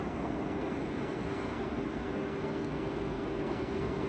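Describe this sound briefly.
Renfe Cercanías electric multiple units running on station tracks, including a Civia series 465, with a steady hum and rumble of wheels on rail.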